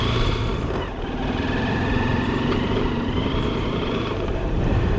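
Motorcycle engine running under way, its whine rising and falling as the revs change. The sound cuts off suddenly near the end.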